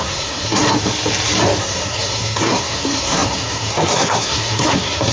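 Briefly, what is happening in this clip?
Steel spatula stirring and scraping potatoes and tomatoes around a steel kadhai.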